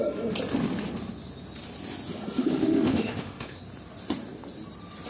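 A flock of domestic pigeons cooing, with low swells of cooing near the start and about two and a half seconds in, and a few short wing flaps in between.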